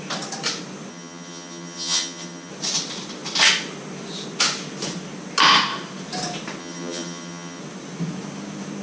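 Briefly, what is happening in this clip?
Kitchen knife clicking and knocking on a wooden cutting board while potatoes are peeled and cut: scattered single taps.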